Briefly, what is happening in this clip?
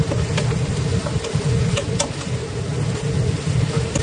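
Eggplant slices sizzling as they are stir-fried in a nonstick wok, with a wooden spatula clicking and scraping against the pan now and then, over a steady hum.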